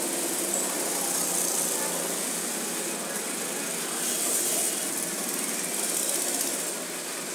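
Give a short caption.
Small go-kart engines running: karts idling close by while others lap the track, the sound rising and falling a little as they move around the circuit.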